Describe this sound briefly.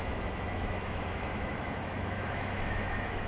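Diesel engine of an HST Class 43 power car running as the train moves along the line, a steady low drone with a faint high whine above it.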